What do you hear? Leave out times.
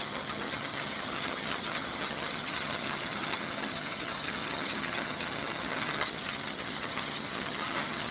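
Allis-Chalmers tractor engine running steadily under load as it pulls a grain binder cutting wheat, mixed with the running noise of the binder's cutter and binding mechanism.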